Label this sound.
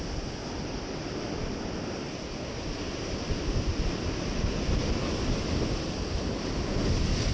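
ocean waves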